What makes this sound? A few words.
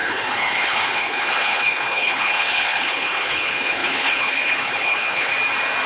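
air blower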